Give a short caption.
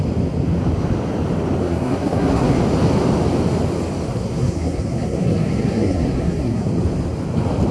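Ocean surf: waves breaking and washing up the beach.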